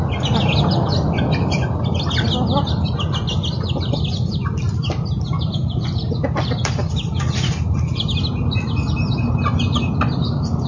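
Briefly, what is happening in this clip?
Chickens of mixed ages feeding on grain scattered over cardboard: many quick pecks, chicks peeping and hens clucking.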